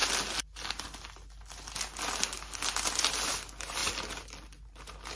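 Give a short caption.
Plastic packaging crinkling and rustling as a poly mailer is opened and a dress is worked out of a clear plastic bag.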